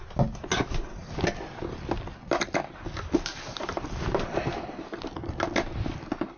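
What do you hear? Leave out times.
Irregular light clicks, taps and scrapes from a hard plastic helmet being handled and turned while a small screwdriver works the screw on its battery-compartment flap.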